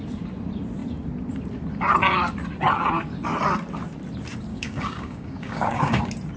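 Adult dogs growling low and steadily as they correct a puppy, with four short, louder dog cries: three in quick succession from about two seconds in, and one more about five and a half seconds in.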